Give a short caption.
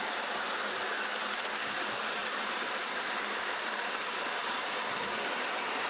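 Live-steam model Peppercorn A1 Pacific locomotive giving off a steady, even hiss of steam.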